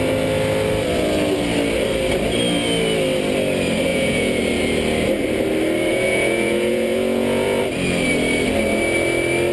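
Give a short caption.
Lola T70 Mk3b's V8 engine heard from inside the cockpit at racing speed.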